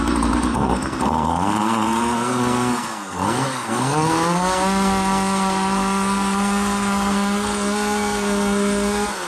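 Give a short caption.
Makita 335 36 cc two-stroke chainsaw running after a pull-start. It gives a short blip of throttle.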